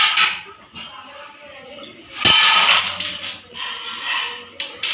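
Water splashing and sloshing at an aluminium bucket during a toddler's bath, with one loud sharp hit about two and a half seconds in and a few smaller ones near the end.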